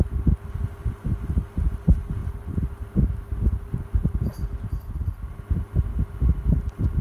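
Tronic electric desk fan running, its airflow buffeting in an uneven low rumble over a steady motor hum.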